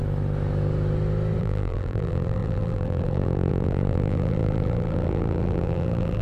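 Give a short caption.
BMW R nineT Pure's boxer twin pulling under way.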